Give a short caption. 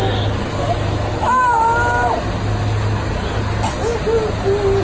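A man singing along without clear words, his voice wavering and sliding in pitch in short phrases, over a steady low hum.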